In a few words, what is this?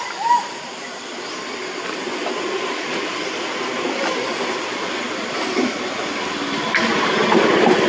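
outdoor ambience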